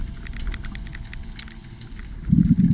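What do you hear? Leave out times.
Scuba diver's exhaled breath bubbling out of the regulator.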